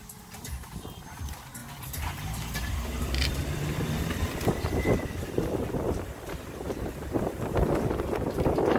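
A car driving, heard from inside: steady engine and road rumble with frequent small knocks and rattles. The engine note rises about two and a half seconds in as it picks up speed.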